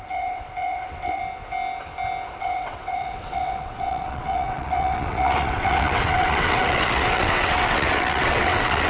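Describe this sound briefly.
A level-crossing warning bell rings in a steady pulsing beat throughout.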